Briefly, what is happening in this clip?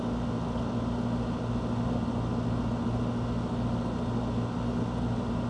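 Steady low machine hum at a constant pitch, unchanging throughout, with no birdsong.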